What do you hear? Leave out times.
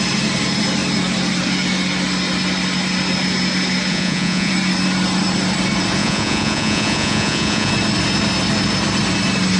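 Hoover Spinarinse 3012A spin dryer's motor and drum running at spin.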